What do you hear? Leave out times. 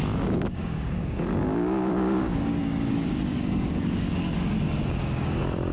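Yamaha YZ250F's four-stroke single-cylinder engine heard onboard during a motocross race, its pitch climbing and falling over and over as the throttle is opened and closed.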